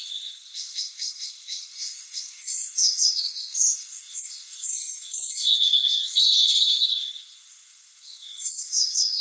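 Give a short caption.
Songbirds singing.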